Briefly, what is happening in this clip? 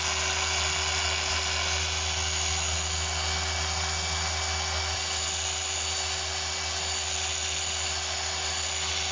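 Rupes mini polisher running steadily with a small foam pad, buffing a plastic rear light lens with compound: a steady high motor whine over a low hum.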